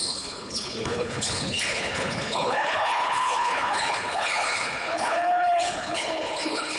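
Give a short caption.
Basketball game echoing in a gymnasium: a ball bouncing on the hardwood court, short high squeaks, and voices of players and spectators calling out.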